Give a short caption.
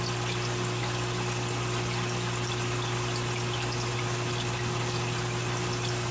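Aquarium water trickling and splashing steadily, as from a running filter outflow, over a constant low hum.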